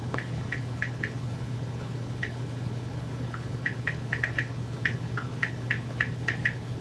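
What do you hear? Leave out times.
Smartphone on-screen keyboard clicks as a thumb types a search: about twenty short, high ticks in irregular bursts, with a faint steady low hum underneath.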